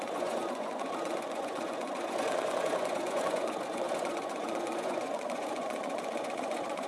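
Bernina 550 sewing machine with the Bernina Stitch Regulator running steadily while free-motion quilting. The needle speed follows how fast the quilt is moved under the foot.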